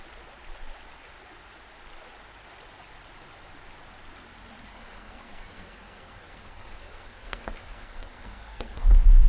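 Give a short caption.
Creek water as heard by an underwater camera: irregular low rumbling and buffeting from the current against the housing, over a faint steady hiss.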